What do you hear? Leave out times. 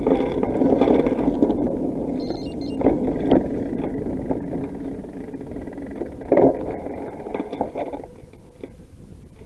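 Rumbling noise from a bicycle on the move, broken by several sharp knocks.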